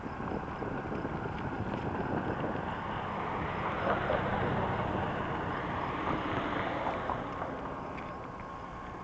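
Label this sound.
road traffic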